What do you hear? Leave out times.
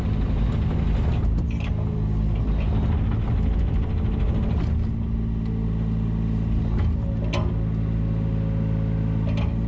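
Takeuchi TB125 mini excavator's diesel engine running steadily, with scattered knocks and clanks from the digging.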